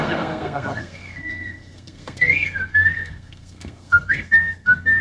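Studio audience laughter dies away. Then a person whistles a short, cheerful tune in clear single notes with a few quick slides between them.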